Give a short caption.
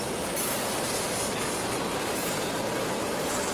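Freight train of railroad tank cars rolling past close by: a loud, steady noise of steel wheels running on rail, with scattered short, faint wheel squeals.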